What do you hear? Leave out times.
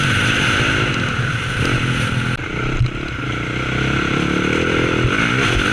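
Motocross bike engine heard from the rider's helmet camera, revving up and dropping back again and again as it rides the dirt track.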